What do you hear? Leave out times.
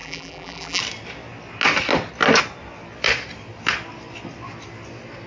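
Kitchen knives cutting into whole watermelons.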